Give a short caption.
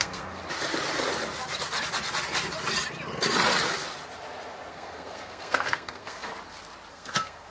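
Manual building work: gritty scraping and shovelling of sandy soil and gravel in a plastic mixing tub, in several stretches, with scattered sharp clinks and knocks of steel tools and rebar.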